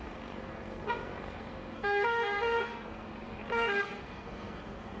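Train horn sounding three times: a short toot about a second in, a longer blast stepping between two pitches, then a shorter blast. Under it runs the steady rumble of a passing train.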